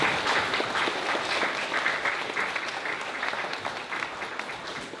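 An audience of schoolchildren applauding, loudest at first and slowly dying down.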